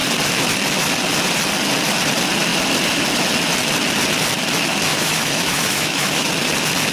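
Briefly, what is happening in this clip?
Steady rush of wind and road noise picked up by a camera mounted on a road bike's handlebars while riding at speed.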